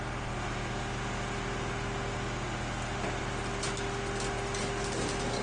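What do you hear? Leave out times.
Hydraulic car crusher working.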